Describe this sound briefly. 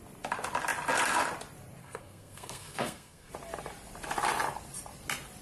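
Cut long beans being tipped and pushed off a plastic cutting board into a plastic bowl.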